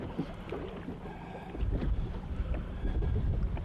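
Wind rumbling on the microphone in an open boat, growing stronger about halfway through, with a few faint knocks.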